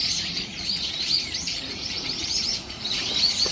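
Small birds chirping continuously, many short high chirps a second.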